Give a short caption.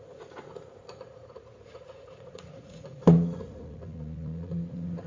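Small clicks and taps of a soldering iron and thin wires being handled at a relay's terminals.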